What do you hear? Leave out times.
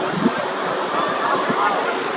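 Steady wind rushing on the microphone over distant shouts and voices of cricket players.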